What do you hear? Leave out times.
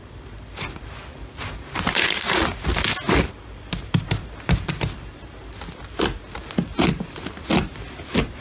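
Thick green slime being pressed and stretched by hand, making dense crackling and popping clicks as air pockets in it are squeezed.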